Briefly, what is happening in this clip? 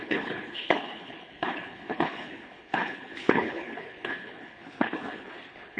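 Tennis ball struck by a racket and bouncing on an indoor hard court during a rally.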